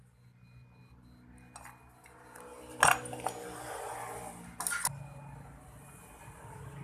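Metal carburetor parts clinking and knocking as the taken-apart carburetor is handled and picked up. Two sharp clinks stand out, one about two and a half seconds in and one about four and a half seconds in, with a few lighter taps around them.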